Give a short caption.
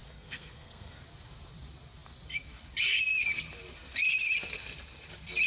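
Baby macaque crying in high-pitched squeals: a few faint calls early on.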